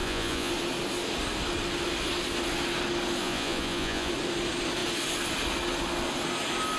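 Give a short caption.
Boeing 787-9's GE jet engines running at taxi power: a steady rush of engine noise with a constant hum.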